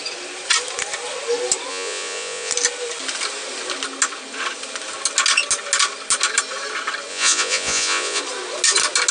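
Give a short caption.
Scattered sharp metallic clicks and clanks from a manual tube bender and a steel tube as they are handled and the bend is pulled, coming in irregular clusters.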